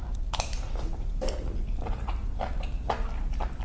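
Close-miked mouth sounds of eating tom kha coconut soup from a spoon: wet sipping and chewing, heard as a string of short, wet clicks and smacks.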